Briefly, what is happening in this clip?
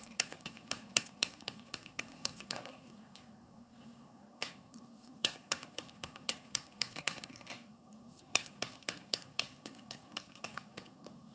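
A deck of oracle cards being shuffled and handled, with cards dealt onto a table.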